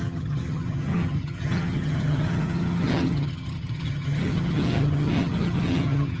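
Monster truck engine revving repeatedly, its pitch climbing and dropping in several surges over a steady low engine drone.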